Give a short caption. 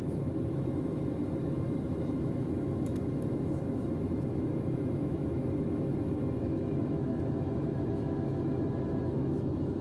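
Boeing 737-700's CFM56-7 turbofan engines and airflow heard inside the cabin in flight.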